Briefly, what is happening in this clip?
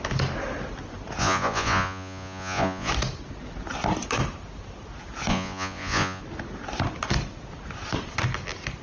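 Playing cards being turned over and slapped down one at a time onto a glass tabletop pile.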